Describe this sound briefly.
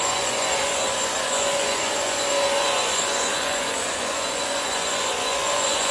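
Bissell CrossWave wet-dry vacuum mop running while it mops a tile floor: a steady whine over an even rush of suction, swelling a little as it is pushed back and forth.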